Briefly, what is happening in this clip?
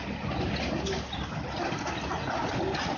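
Heavy three-axle box truck's diesel engine running low as the truck rounds a tight bend and passes close by.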